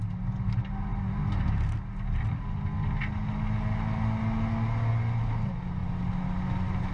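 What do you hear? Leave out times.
Mazda MX-5 race car's four-cylinder engine at racing revs, heard from inside the cabin.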